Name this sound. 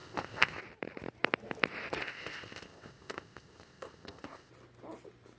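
puppies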